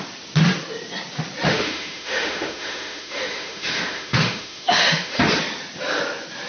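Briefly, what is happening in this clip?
A person doing squat thrusts on a hardwood floor.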